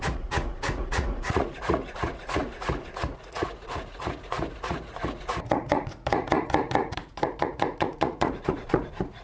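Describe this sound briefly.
Chef's knife cutting on a wooden cutting board. First come slow, separate slicing strokes through carrot.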